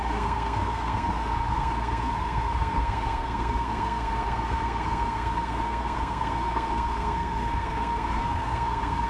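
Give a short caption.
Samart Kaset Yont Giant sugarcane harvester running steadily while its elevator conveyor loads chopped cane into a truck: an even mechanical drone with a constant high whine over it.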